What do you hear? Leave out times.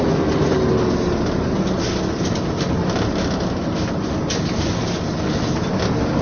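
Scania N94UD double-decker bus engine and drivetrain heard from inside the passenger saloon while the bus is on the move.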